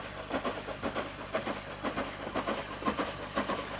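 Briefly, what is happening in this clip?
Steam locomotive approaching, its rapid, even exhaust beats growing steadily louder.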